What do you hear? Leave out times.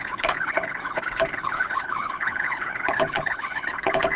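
A hammer taps on wooden blocks on a workbench.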